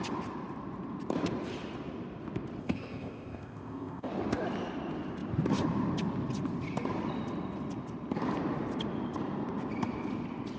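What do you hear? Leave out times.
Tennis rally on an indoor hard court: a string of sharp racket strikes and ball bounces, with a few short high squeaks of shoes on the court.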